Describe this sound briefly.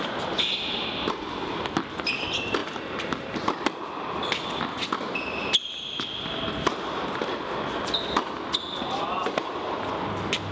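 Tennis rally in a large indoor tennis hall: repeated sharp knocks of racket strikes and ball bounces over a steady background of voices and hall noise.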